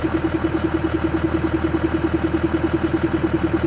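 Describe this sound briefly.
Military armoured vehicle's diesel engine idling with a steady, even throb.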